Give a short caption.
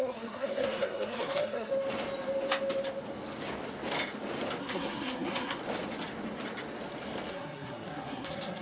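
Tatra T6A5 tram running on street track.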